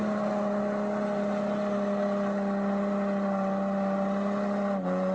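Car engine held at high revs during a burnout, one steady pitch that dips slightly about four and a half seconds in and then cuts off suddenly near the end.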